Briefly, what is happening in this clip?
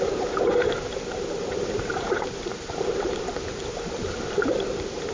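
Muffled underwater sound picked up by a camera held below the surface.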